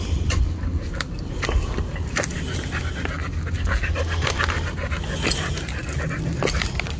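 A dog panting, with scattered sharp clicks, the loudest about four and a half and six and a half seconds in.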